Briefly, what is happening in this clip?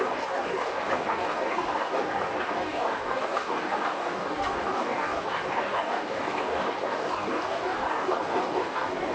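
Steady rush of running water from a fish tank's filtration system, an even, unbroken wash of sound.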